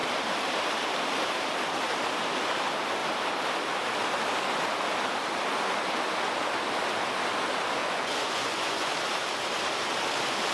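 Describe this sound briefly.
Small waterfall cascading over rocks: a steady, loud rush of falling and churning water.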